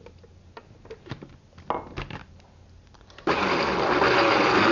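Countertop blender switched on suddenly about three and a half seconds in, its motor running loud and steady as it blends a thick mixture of goat cheese and melted gelatin. Before that there are a few light handling knocks.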